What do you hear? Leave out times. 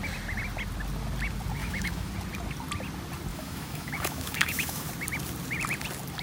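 Ducklings peeping faintly in short, repeated calls over a low steady rumble.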